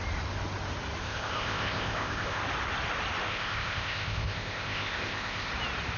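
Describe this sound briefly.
Shoreline ambience: wind rumbling on the microphone over a soft wash of small waves lapping the beach.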